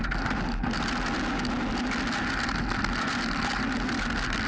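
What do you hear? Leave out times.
Steady noise of a vehicle, picked up through a GoPro mounted on its outside, with wind and rain on the camera. It holds at the same level throughout, with no distinct knocks or changes.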